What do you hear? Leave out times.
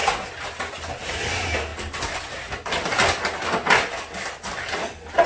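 Snow crab legs being turned over and handled in a baking pan: a series of light clicks and knocks.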